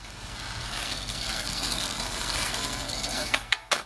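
Steady rumbling noise with a low engine-like hum, then a few sharp skateboard clacks a little before the end.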